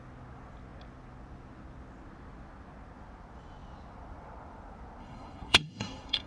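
A Barnett Raptor crossbow fires with one loud, sharp crack about five and a half seconds in, followed within about half a second by two fainter knocks.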